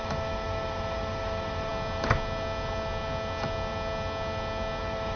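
Steady faint electrical hum with a few soft computer mouse clicks: one near the start, a quick double click a little after two seconds, and another at about three and a half seconds.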